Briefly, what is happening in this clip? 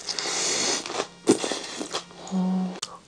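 A mouthful of crisp lettuce salad being bitten and chewed, crunching irregularly.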